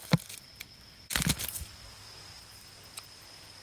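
Handling noise from a camera being picked up: two sharp knocks against the microphone in the first half-second, then a brief scrape about one and a half seconds in.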